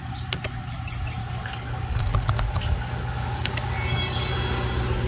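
A car engine running steadily, a low hum, with a few sharp clicks and knocks over it.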